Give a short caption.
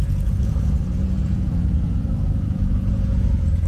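A line of classic Volkswagen Beetles driving past, their air-cooled flat-four engines rising and falling in pitch as each car goes by, over a steady low traffic rumble.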